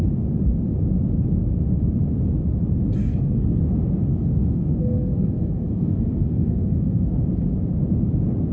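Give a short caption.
Steady engine and airflow rumble heard inside a jet airliner's cabin near the wing during the takeoff roll and climb-out.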